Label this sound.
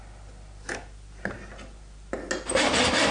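hand saw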